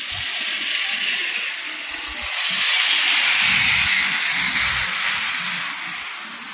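Tyres hissing on a slushy, snow-covered street as a vehicle passes. The hiss swells about halfway through and fades over a few seconds.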